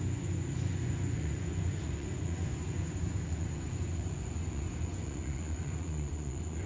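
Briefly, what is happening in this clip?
SRT GE diesel-electric locomotive GE4022 running as it approaches hauling a freight train: a steady low engine rumble.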